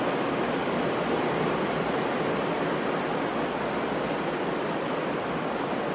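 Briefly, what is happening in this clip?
Ocean surf washing onto a beach: a steady, even roar of breaking waves with no single crash standing out.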